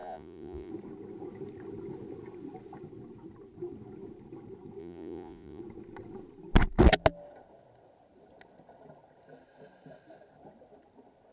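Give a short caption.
Muffled underwater noise picked up by a camera in its waterproof housing. Late on comes a brief burst of loud, sharp knocks on the housing as a shark strikes the camera.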